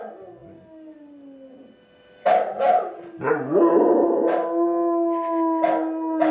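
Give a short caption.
Rottweiler barking and yelping in short outbursts.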